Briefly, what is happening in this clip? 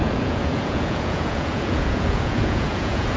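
Steady wash of ocean surf against a rocky shoreline, mixed with wind on the microphone.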